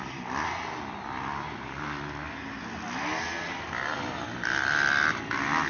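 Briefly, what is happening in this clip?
Motocross dirt bike engines revving hard, their pitch rising and falling again and again as the riders accelerate and shift.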